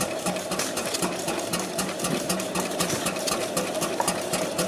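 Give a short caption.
Mietz & Weiss two-stroke oil engine running steadily, with a fast, even beat.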